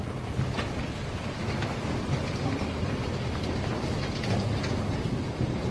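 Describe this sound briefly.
Loose broken rock and iron ore sliding and tumbling down a barge's hold into the unloading opening: a continuous rattling rumble with scattered sharper knocks of stones striking.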